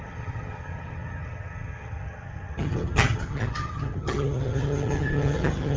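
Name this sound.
elevator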